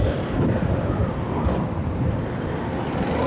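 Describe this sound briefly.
Honda CB125F motorcycle's single-cylinder engine running as the bike filters slowly between queued cars, mixed with wind and surrounding traffic noise.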